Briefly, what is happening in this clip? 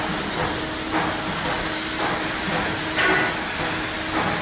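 Polyurea spray gun hissing steadily as it atomises the coating onto a truck bed liner, over a steady low hum with a run of light ticks.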